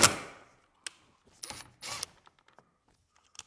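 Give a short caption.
Milwaukee cordless drill driving the screws of a metal box cover in short trigger bursts.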